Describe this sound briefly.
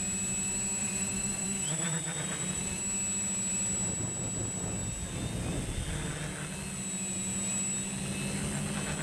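Multirotor drone's electric motors and propellers running close to the microphone: a loud, steady hum with a high whine above it. The pitch wobbles up and down as the drone manoeuvres.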